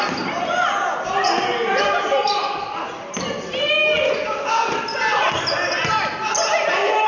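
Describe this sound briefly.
Live youth basketball game in a gymnasium: a ball bouncing on the court amid many voices shouting and talking.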